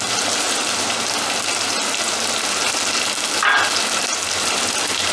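Thick onion-tomato masala curry sizzling and bubbling in its oil in a steel pot over a high flame, with one brief louder sound about three and a half seconds in.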